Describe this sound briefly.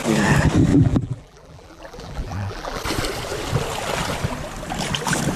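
Shallow river water swishing and splashing around wading legs and a large steelhead held in the current for release, with wind buffeting the microphone.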